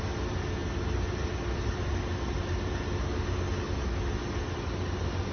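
Steady engine-room noise: a low machinery hum under an even hiss, with a Hyper Mist water-mist nozzle spraying.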